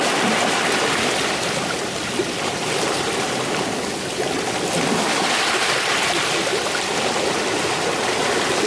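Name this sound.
ocean waves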